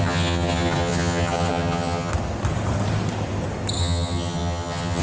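A volleyball bouncing a few times on a wooden sports-hall floor, with a brief high-pitched squeak about three and a half seconds in, over a steady low hum.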